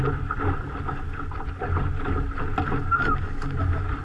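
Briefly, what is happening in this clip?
Water rushing and slapping against the hull of an RS400 sailing dinghy under way, heard from a camera mounted on the boat, with irregular knocks and a low rumble of wind on the microphone.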